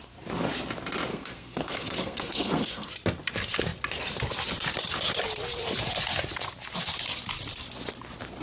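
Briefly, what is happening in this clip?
Small dog playing rough with a green plastic ball toy.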